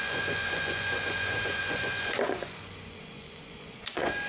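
Small robot drive motors running with a steady high whine and a rattle. A toggle switch clicks about two seconds in and the motors stop; a second click shortly before the end starts them running again.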